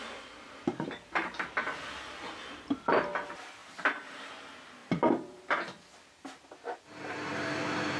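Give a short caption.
A few sharp wooden knocks and clicks as segmented wood rings are handled.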